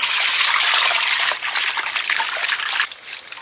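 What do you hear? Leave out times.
Small clicks and taps of a large knife cutting frogs on a board.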